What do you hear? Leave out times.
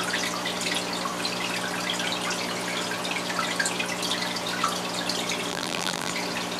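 Budgerigars giving soft, scattered chirps and twitters, faint and irregular throughout, over a steady low hum.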